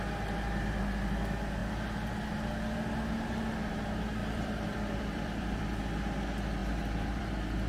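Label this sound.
car engine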